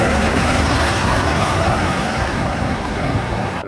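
Mercedes-Benz Citaro single-deck bus driving past and pulling away: a low engine hum for about the first second, then engine and road noise fading slowly as it goes, cut off suddenly near the end.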